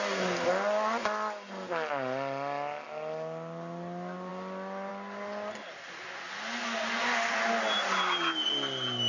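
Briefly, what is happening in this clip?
Suzuki Swift rally cars driven hard through a bend: an engine revs up through several quick upshifts.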